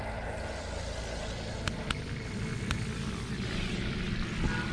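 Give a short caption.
Steady rumble and road noise of a moving car, heard from inside the cabin.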